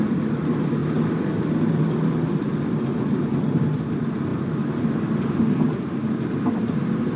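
Steady road and engine rumble of a car being driven, heard from inside the cabin.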